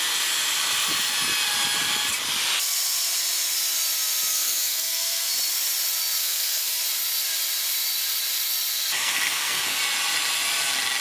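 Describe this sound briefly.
Electric power tool running under load on steel, a bright hissing grind over a motor whine whose pitch wavers.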